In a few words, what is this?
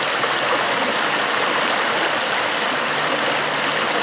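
stream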